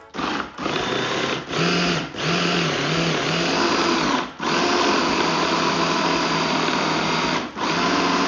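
Electric mini food processor running in several bursts with brief pauses, chopping raw prawns, fish and imitation crab into a paste. Its motor hum wavers in the first few runs, then holds steadier.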